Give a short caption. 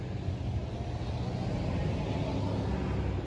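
New Flyer XD60 articulated diesel bus driving past: a steady low engine drone with tyre hiss on the wet road.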